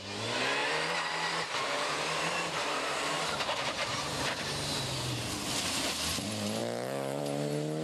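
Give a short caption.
Renault Clio Rally5 rally car's 1.3-litre turbocharged four-cylinder engine revving hard through the gears on a special stage, its pitch climbing and dropping back at each gear change, several runs in a row as the car accelerates out of corners.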